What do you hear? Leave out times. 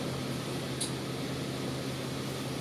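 Isuzu Erga city bus's V8 diesel engine heard from inside the cabin.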